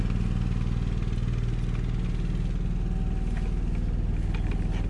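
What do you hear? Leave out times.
Onan 5500-watt RV generator, its engine running on a newly fitted carburetor, with a steady, even drone: running nice and smooth. The sound grows a little fainter over the last part.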